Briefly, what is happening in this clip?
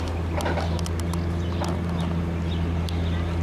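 Small 4 hp Tomos two-stroke outboard motor running steadily under way, a low even drone, with irregular sharp ticks and slaps over it.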